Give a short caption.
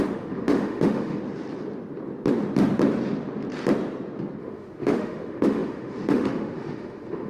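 Fireworks shells bursting in the sky.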